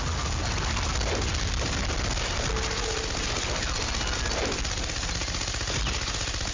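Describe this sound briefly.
Film action-scene soundtrack of loud, continuous gunfire and explosions.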